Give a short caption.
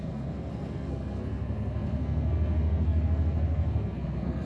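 Inside a NABI 416.15 transit bus: its Caterpillar C13 ACERT diesel engine running with a steady low rumble while the bus drives.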